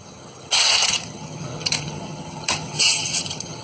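Small handling noises from craft work off-camera: two short rustles, about a second in and near three seconds, with a single sharp click between them, as craft materials are picked up.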